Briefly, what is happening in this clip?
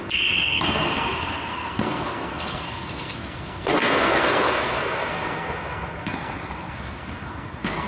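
Tennis racquet striking the ball on overhead smashes.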